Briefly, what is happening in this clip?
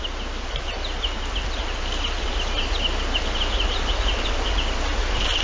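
Birds chirping and calling over a steady outdoor hiss.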